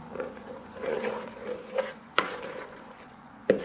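White plastic scoop stirring a runny slime mixture in a plastic bowl: irregular soft, wet scraping and sloshing, with two sharp knocks about two and a half and three and a half seconds in.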